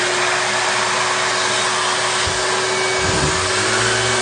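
DeWalt random orbital sander running steadily as it sands a wooden board flat, with a dust-extraction vacuum drawing through a hose on the sander.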